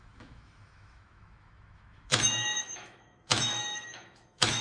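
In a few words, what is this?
rifle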